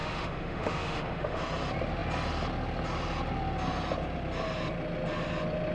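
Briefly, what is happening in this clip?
Isuzu NPS 4x4 truck's diesel engine and drivetrain running close up as it crawls over rough ground.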